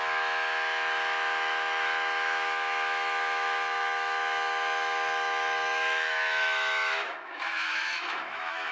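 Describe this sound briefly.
Children's electric toothbrush vibration motor buzzing loudly in the aluminium foil takeaway tray it is glued into, a steady pitched buzz with many overtones.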